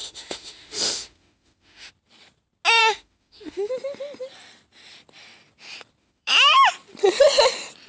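Baby vocalizing close to the microphone: a short high squeal about three seconds in, a lower rising babble just after, and a louder falling squeal about six and a half seconds in, with breathy noises in between.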